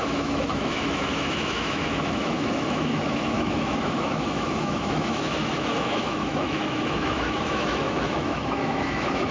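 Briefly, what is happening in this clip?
LRT Line 1 light-rail train running between stations, heard from inside the carriage: a steady noise of wheels on rails and traction motors.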